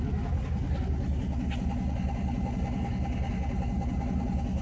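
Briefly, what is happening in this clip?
Twin-turbo 6.0 L LQ4 V8 idling steadily at about 600 rpm. The freshly rebuilt engine is on one of its first runs, still untuned but a bit more civilized now that the computer has a fuel table to read instead of a fixed, ridiculously high fuel quantity.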